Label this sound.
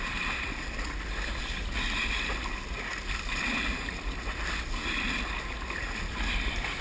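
paddle strokes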